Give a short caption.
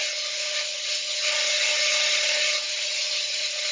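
A bench belt sander running, used to grind a steel axe head.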